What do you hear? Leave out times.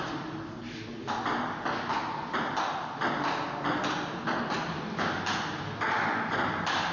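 Table tennis rally: the ball clicks sharply off the bats and the Stiga table, each hit trailing a short echo. Two separate hits come first.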